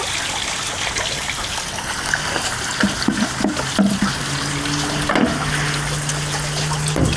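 Water poured from a plastic jug into a short PVC pipe, trickling and dribbling out of the pipe's end, over a steady hiss. Several sharp taps and knocks come through from about two and a half seconds in, the loudest a little past halfway.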